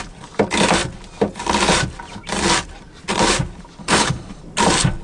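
Chef's knife dicing a scored onion on a cutting board: a steady series of crisp crunching cuts, about one and a half a second, each stroke chopping through the onion's layers and tapping the board.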